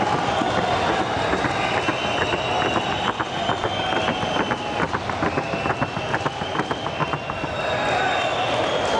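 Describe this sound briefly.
Hooves of a Colombian trote y galope horse trotting on the arena, a quick, even clatter of hoofbeats that runs without a break, with voices behind it.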